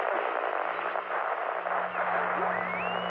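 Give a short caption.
An old-time radio hissing and crackling with static while being tuned, with whistling squeals sweeping up and down and fragments of voices. All of it comes through a narrow, tinny band.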